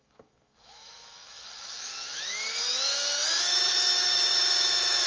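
Cordless drill with a number 31 bit boring a pilot hole through a shower door's metal wall channel at the curb. The motor's whine rises in pitch for about three seconds as it speeds up, then holds steady, with a short louder burst just before it stops.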